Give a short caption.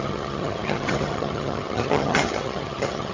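Hard plastic wheels of a child's toy tricycle rolling and rumbling over a tiled floor, with several short knocks and rattles from the frame.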